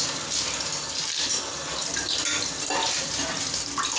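A few light clicks and taps as dried red chillies are dropped one by one into a steel pot of dry lentils, over a steady hiss that sounds like running water.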